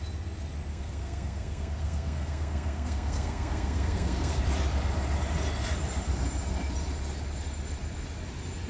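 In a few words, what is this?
train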